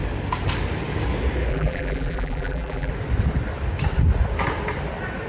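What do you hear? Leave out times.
Outdoor street ambience: a steady low rumble with a few faint clicks and knocks scattered through it.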